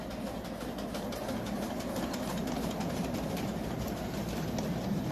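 A 10¼-inch gauge miniature steam locomotive and its train running past close by, a steady mechanical clatter with a quick run of clicks from the wheels and running gear.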